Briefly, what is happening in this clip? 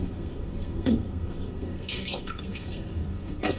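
Steel spoon stirring curd starter into milk in steel bowls.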